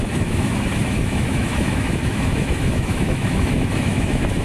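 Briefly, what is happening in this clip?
Moving passenger train.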